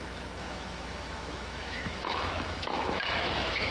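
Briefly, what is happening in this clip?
Tennis ball struck with rackets and bouncing on a hard court during a rally.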